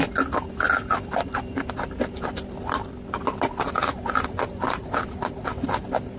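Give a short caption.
Close-up crunching and chewing of baked clay pot pieces coated in a creamy paste, many sharp crackles in quick succession throughout, over a faint steady hum.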